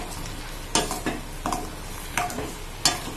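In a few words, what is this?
cooking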